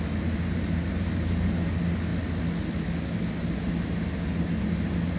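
A steady low mechanical drone with a held hum.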